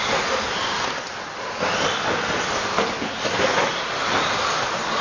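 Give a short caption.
Several 1/10-scale electric RC stadium trucks with 13.5-turn brushless motors racing on a dirt track: overlapping high motor whines rising and falling in pitch as they speed up and slow down, over tyre and chassis noise, with a few short knocks.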